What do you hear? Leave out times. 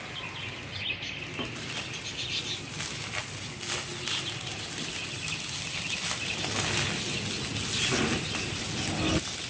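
Spatula stirring and tossing fried rice in a nonstick frying pan: irregular scraping and rustling of the rice, with many small clicks of the spatula against the pan.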